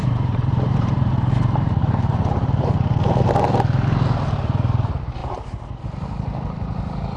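Single-cylinder motorcycle engine pulling steadily in a low gear on a loose, rocky off-road climb. About five seconds in it eases off and gets quieter.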